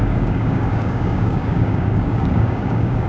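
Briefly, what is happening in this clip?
Steady engine and tyre noise inside a car's cabin as it drives along a road at speed.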